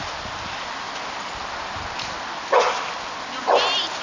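A dog in protection (defence) training barks twice near the end, about a second apart. Each bark is short and sharp.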